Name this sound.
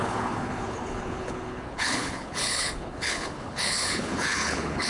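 breathing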